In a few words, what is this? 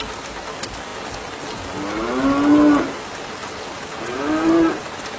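cow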